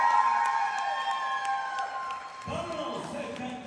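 Audience cheering in answer to a shout-out, led by one long held whoop that falls slightly and lasts about two and a half seconds, then voices talking.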